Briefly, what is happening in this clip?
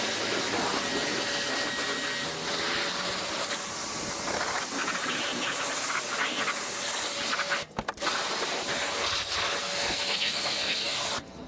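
Pressure washer spraying water, a steady hiss that cuts out briefly a few times.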